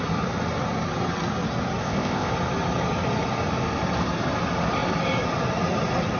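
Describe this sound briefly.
Steady din of a busy, crowded market street, dominated by vehicle traffic noise.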